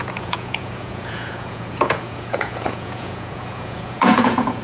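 Plastic specimen cups with screw-on lids being handled: small clicks and taps of the lids and cups, then a louder plastic clatter about four seconds in as a cup is pulled from among the others.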